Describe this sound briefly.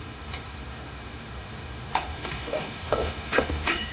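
Chillies and chopped capsicum sizzling as they fry in oil in a pan.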